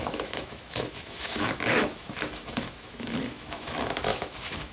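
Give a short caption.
Zipper on a black Adidas bag being pulled back and forth in several short runs.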